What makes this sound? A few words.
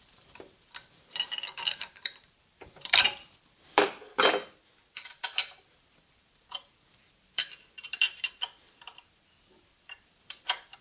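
metal tools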